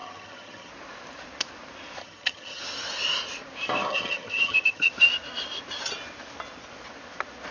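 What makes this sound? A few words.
metal tray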